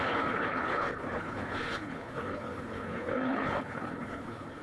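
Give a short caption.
Dirt bike engine ridden under throttle, heard from the rider's own bike.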